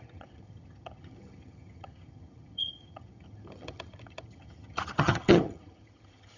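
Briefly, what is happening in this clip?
Hand soldering at a workbench: small clicks and taps of the soldering iron and solder wire being handled over a low steady hum.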